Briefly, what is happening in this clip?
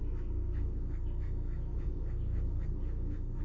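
Pen nib scratching on sketchbook paper in many short, quick hatching strokes, over a steady low background rumble.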